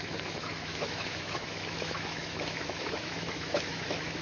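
Boat engine running with a steady low hum, under a haze of water lapping against the hull.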